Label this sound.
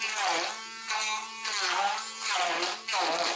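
hand blender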